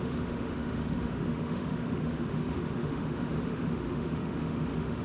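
Hot oil bubbling in an electric deep fryer as fish fries: a steady hiss over a constant low hum.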